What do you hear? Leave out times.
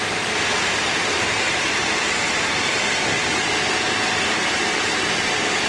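Steady cabin drone of a Tecnam P92 Eaglet light aircraft in level flight: the engine and propeller run at a constant power setting under a dense rush of air noise, with no change in pitch or level.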